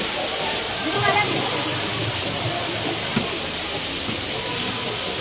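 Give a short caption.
Outdoor basketball game ambience.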